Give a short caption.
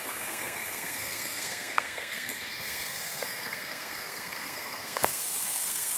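Heavy rain falling steadily and muddy floodwater flowing through a street, a continuous wash of water noise. A few short sharp clicks stand out over it.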